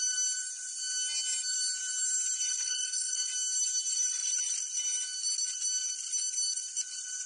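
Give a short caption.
Handheld wood router running with a steady high whine while routing out wood, with small knocks from the cut.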